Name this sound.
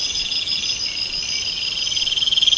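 crickets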